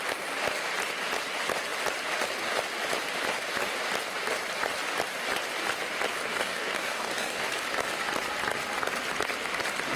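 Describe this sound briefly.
Audience applauding steadily through a curtain call, a dense even clatter of many hands that neither builds nor fades.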